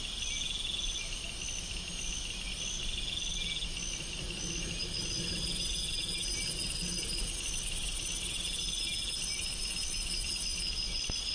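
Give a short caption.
Crickets and bush crickets chirping.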